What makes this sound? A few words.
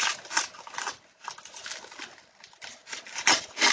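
foil wrapper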